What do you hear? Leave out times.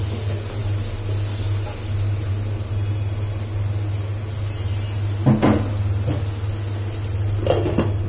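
Spice paste in mustard oil sizzling steadily in a nonstick frying pan as it is fried down (kasha) and stirred with a wooden spatula, with a few brief scrapes and knocks of the spatula against the pan. A steady low hum runs underneath.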